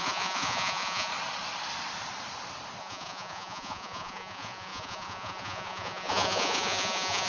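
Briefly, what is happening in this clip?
Steady hiss of traffic on a wet, icy highway.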